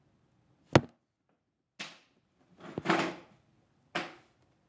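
Handling noise: one sharp knock about a second in, then three short scraping rustles that fade quickly.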